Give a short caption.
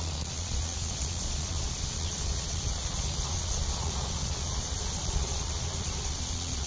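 Cicadas droning in a continuous, steady high-pitched hiss, over a low rumble.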